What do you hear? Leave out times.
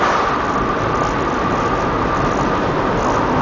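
Inside the cabin of a Mk3 VW Golf GTI 16v, its 2.0-litre four-cylinder engine and tyre noise running steadily while cruising.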